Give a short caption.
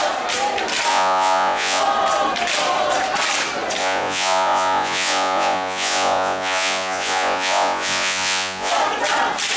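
Sideline crowd and youth players shouting and cheering, many voices at once, during a football play.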